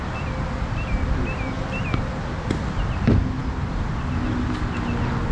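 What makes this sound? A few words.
tennis ball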